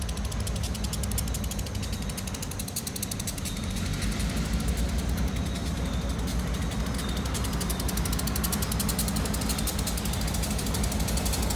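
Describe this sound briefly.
Housatonic Railroad diesel locomotive No. 3600 approaching.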